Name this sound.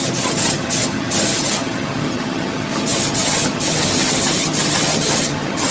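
paint spray gun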